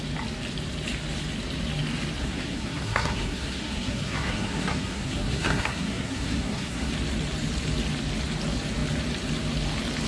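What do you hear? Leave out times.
Prawns shallow-frying in coconut oil make a steady sizzle with scattered sharp pops and clicks. A slotted spatula turns them over, tapping and scraping in the pan.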